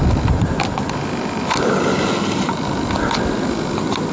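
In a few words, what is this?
click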